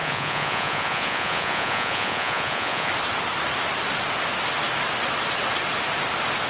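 Steady rain falling: an even, unbroken hiss of rain on surfaces.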